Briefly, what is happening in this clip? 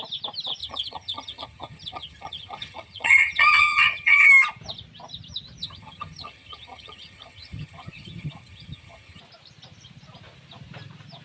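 Decoy junglefowl roosters crowing.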